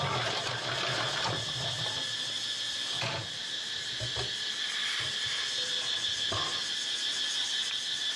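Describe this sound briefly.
Hand-cranked two-frame honey extractor spinning.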